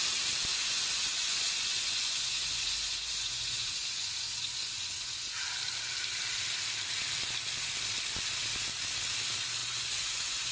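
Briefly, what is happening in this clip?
Marinated paneer pieces sizzling in hot oil in a frying pan, a loud, steady hiss of shallow frying.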